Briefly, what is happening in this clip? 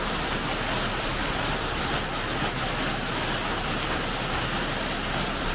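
Steady rain falling, an even hiss without let-up.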